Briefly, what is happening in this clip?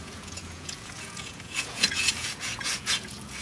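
Cleaver cutting and tearing a whole grilled duck apart by hand, the crisp skin and juicy meat giving a run of sharp, wet crackling clicks.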